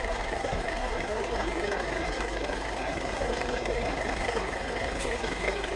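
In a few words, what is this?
truck engine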